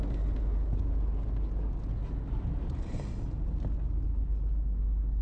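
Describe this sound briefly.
Steady low rumble of wind on the microphone.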